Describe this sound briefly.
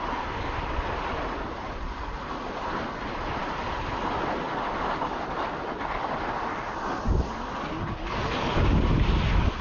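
Wind buffeting the microphone over a steady rushing hiss.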